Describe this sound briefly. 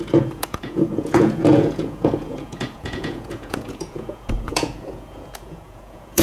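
Plastic K'nex rods and connectors clicking and rattling as they are handled and snapped together, in scattered bursts, with a few sharper snaps.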